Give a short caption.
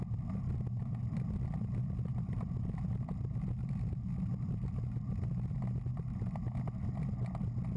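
Loud, steady wind rumble on a bike-mounted GoPro's microphone riding in a bunch of racing road bikes, mixed with road and tyre noise from the concrete surface.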